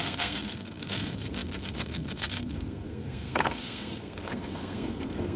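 Ground coffee poured from a scoop into a paper drip filter in a metal cup, with the paper filter crinkling and rustling as it is handled. There is one dull knock about three and a half seconds in.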